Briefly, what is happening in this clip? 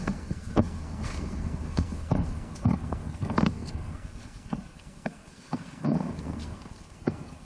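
An Airedale Terrier puppy nosing and bumping at the camera right by the microphone.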